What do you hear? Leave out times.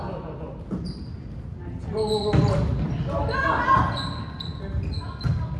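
Indoor volleyball rally in an echoing gymnasium: sharp smacks of the ball being served, passed and hit, with short high sneaker squeaks on the wooden floor.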